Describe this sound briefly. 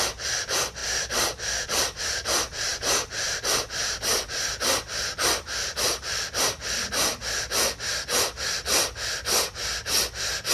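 Rapid, rhythmic breathwork breathing.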